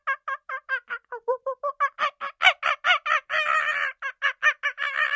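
Monkey chattering: a fast run of short calls, about five a second, growing louder about one and a half seconds in and twice running together into longer harsh calls.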